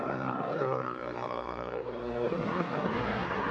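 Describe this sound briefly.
Cars driving past on a street, one after another.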